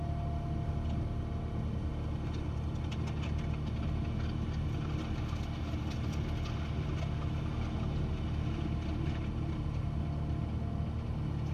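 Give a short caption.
Kubota SVL75-2 compact track loader's diesel engine running steadily, with a few short knocks and rattles.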